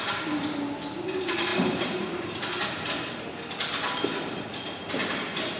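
Strv 103C's collapsible flotation screen being folded down by hand: the pleated screen and its fittings creak and rattle in irregular bursts about once a second, with a drawn-out creak in the first couple of seconds.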